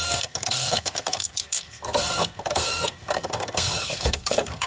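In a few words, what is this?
cordless drill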